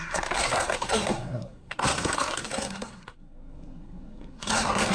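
Plastic toy tanker truck being crushed under a car tyre: the plastic cracks and snaps in a dense crackle, in three spells with a quieter lull before a last burst near the end.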